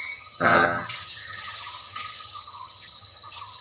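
Steady high-pitched insect chorus in forest, with a man's brief voiced sound about half a second in.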